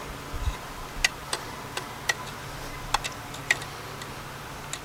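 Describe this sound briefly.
Hand ratchet clicking while a spark plug is worked on a BMW N54 engine.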